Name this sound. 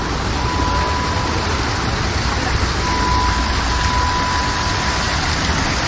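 waterfall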